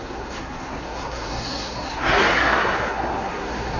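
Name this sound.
golf club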